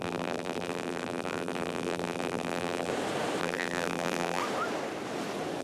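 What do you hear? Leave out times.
Ocean surf breaking and rushing through the shallows, a steady dense wash of water, with wind on the microphone.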